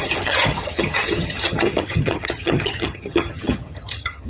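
Screw cap being twisted off a glass liquor bottle, giving a quick run of sharp clicks over the first couple of seconds. This is followed by softer scattered ticks and mouth sounds as liquor is swigged straight from the bottle near the end.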